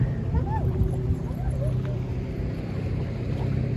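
Outdoor ambience: a steady low drone under wind noise on the phone microphone, with a few faint, short calls rising and falling in pitch.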